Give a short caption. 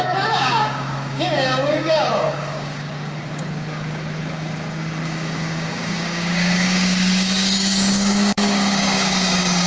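Hot rod semi truck's Caterpillar 3406 diesel engine under full throttle on a sled pull.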